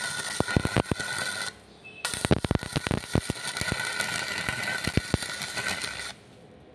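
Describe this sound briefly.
Stick welding arc crackling and sizzling as the electrode welds a steel bar to a thin square tube.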